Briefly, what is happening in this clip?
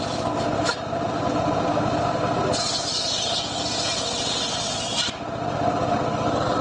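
Homemade bench-mounted circular saw ripping old teak planks: a steady blade-and-motor hum under a loud hissing rasp as the blade bites into the wood.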